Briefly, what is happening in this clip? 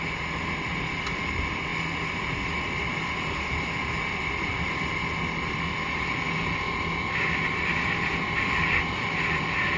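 Outboard motor of a rigid inflatable boat running steadily, with wind noise on the microphone.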